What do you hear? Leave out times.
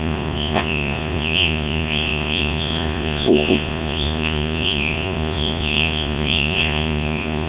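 Birds chirping steadily, many short high calls over faint background hiss.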